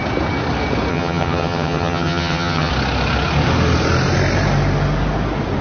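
City street traffic: a motor vehicle's engine running close by over a steady rumble of road noise.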